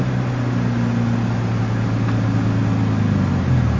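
Infiniti G35 coupe's 3.5-litre V6 engine running with a low, steady hum, heard from inside the cabin, as a learner lets out the clutch and gets the manual car moving in first gear without stalling.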